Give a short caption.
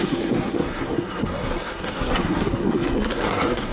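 Dirt bike ridden hard over rough, rocky ground: a fluctuating rumble with frequent knocks and clatter, and wind buffeting the microphone.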